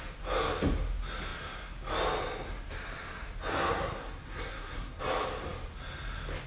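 A man breathing hard and out of breath from exertion while holding a weighted wall sit: faint, heavy breaths about every second and a half.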